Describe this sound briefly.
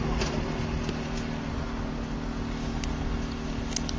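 Steady low hum of an idling car engine heard from inside the cabin.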